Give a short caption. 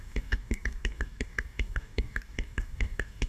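Jade facial roller worked right against the microphone.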